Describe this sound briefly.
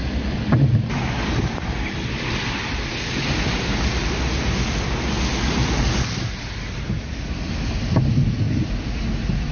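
Rushing water hiss in heavy rain on a flooded street.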